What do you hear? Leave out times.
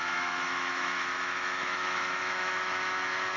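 Yamaha 130 hp two-stroke V4 outboard idling.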